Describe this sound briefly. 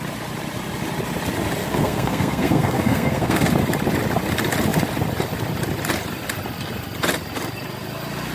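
Motorcycle engine running while being ridden slowly, with road and wind noise.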